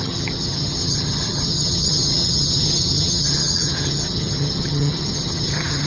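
Chorus of insects buzzing in a steady, even high-pitched drone, with a low rumble underneath.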